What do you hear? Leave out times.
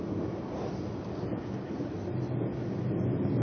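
Narita Express (E259 series electric train) running at speed, heard from inside the passenger car as a steady rumble.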